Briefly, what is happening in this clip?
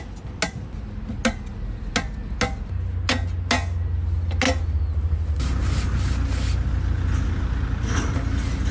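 Camping gear being handled.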